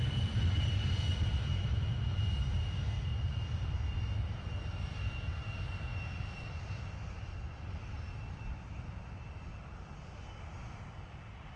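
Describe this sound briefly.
The A-10 Thunderbolt II's twin General Electric TF34 turbofan engines running.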